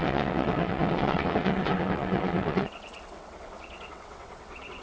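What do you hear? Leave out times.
Steam-hauled passenger train rolling past close by, its wheels clicking over the rail joints.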